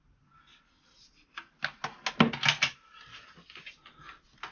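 Sharp clicks and knocks of cupboard doors and catches being handled, a quick cluster of them about one and a half to three seconds in and two more near the end.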